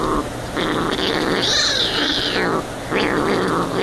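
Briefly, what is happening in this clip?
Two young kittens play-fighting, giving a string of meows and squeals as they wrestle, with a few light knocks from the scuffle.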